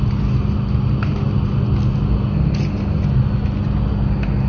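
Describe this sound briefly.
A steady low rumble with a constant hum, with a few single sharp clicks over it.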